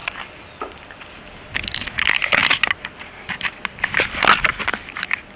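Handling noise on a concealed camera: irregular crackling, rubbing and scraping as the camera shifts against the wearer's clothing and hand, in uneven clusters that grow louder from about two seconds in.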